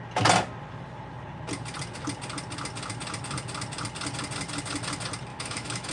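Sewing machine stitching around the edge of a vinyl bookmark, a fast even run of about ten stitches a second that starts about one and a half seconds in and pauses briefly near the end, over the machine motor's steady hum. There is a short knock about half a second in.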